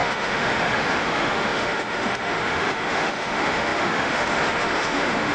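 Steady rain falling: a dense, even hiss with occasional faint drop ticks.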